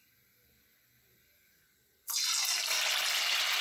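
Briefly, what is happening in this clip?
Batter-coated tapioca balls deep-frying in hot oil.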